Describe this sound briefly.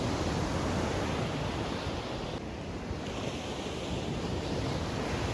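Ocean surf breaking and washing up the beach, with wind buffeting the microphone.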